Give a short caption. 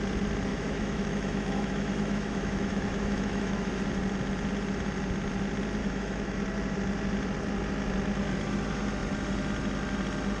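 An engine running steadily, a constant hum that holds the same pitch throughout.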